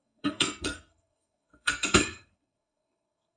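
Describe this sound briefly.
Metal plates of a soft-plastic bait injection mold clinking and knocking together as the mold is handled and opened, in three short bouts of clatter.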